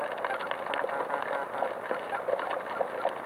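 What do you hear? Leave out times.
Underwater ambience picked up by a submerged camera: a low, steady hiss with dense, irregular clicking and crackling.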